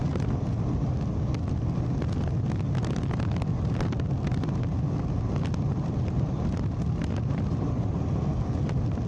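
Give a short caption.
Inside a moving car: a steady low road and engine rumble with frequent small knocks and rattles.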